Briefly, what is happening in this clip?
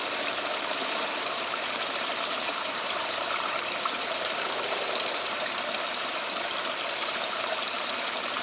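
Steady splashing and trickling of running water from the garden koi pond's rock water feature.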